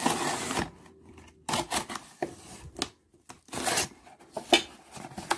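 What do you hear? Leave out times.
Packing tape on a cardboard shipping box being slit and torn open, in several short bursts of tearing and scraping.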